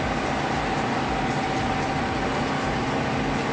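Steady drone of running machinery in an offshore supply vessel's engine room, with a constant whine held on one pitch.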